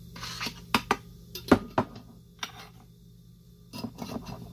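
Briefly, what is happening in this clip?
Glass mason jars with metal lids being handled on a tabletop: a handful of sharp knocks and clinks with brief rustling.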